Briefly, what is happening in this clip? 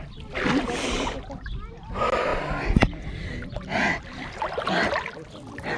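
A woman's breathing and gasps as she lowers herself into lake water, with water splashing around her.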